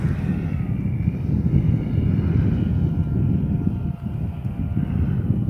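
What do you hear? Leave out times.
Electric motor and propeller of a Dynam Albatros radio-controlled biplane in flight: a faint whine that rises and falls in pitch with the throttle, under a louder low rumble.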